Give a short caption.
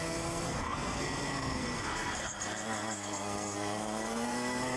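125cc Rotax Mini Max two-stroke kart engine at racing speed, heard from on board: its pitch keeps climbing as the kart accelerates and falling as the throttle comes off for corners.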